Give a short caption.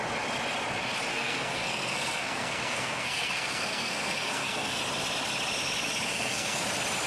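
Heritage British diesel locomotives and their train running along the line.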